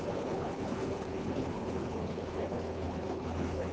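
City bus engine running steadily close by, a low, even hum with a steady drone.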